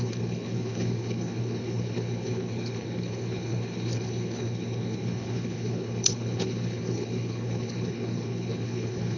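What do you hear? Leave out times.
Small plastic clicks as a Honda Civic smart key fob is put back together.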